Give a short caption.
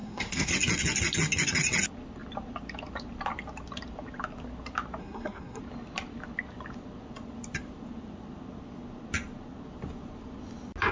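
Kitchen work sounds.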